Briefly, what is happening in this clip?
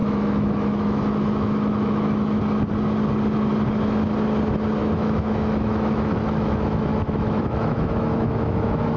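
Motorboat engine running steadily at towing speed over the rush of its wake.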